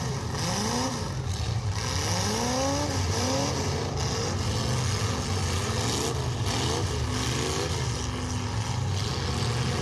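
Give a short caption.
Several demolition derby cars' engines running loud over a heavy low rumble, revving up and down again and again, the pitch repeatedly climbing and falling.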